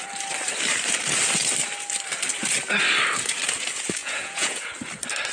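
Dry Mediterranean scrub rustling, scraping and snapping against a beater's body and hands as he pushes through it on rocky ground. Over it, hounds bay faintly in the distance every second or two, running a wild boar.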